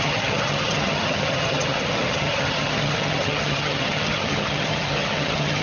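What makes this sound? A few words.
rain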